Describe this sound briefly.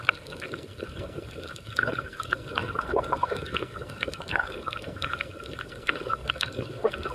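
Underwater sound from a camera moving over a coral reef: dense, irregular crackling clicks over a steady hiss of water.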